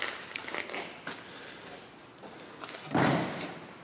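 A Snap-on Epiq mini fridge door swung shut with one solid thud about three seconds in, after a few faint handling knocks.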